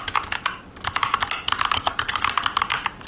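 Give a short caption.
Typing on a DIERYA DK63 mechanical keyboard with red linear switches: a dense, steady run of keystrokes with a few short pauses.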